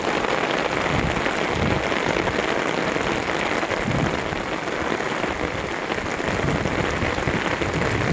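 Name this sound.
rain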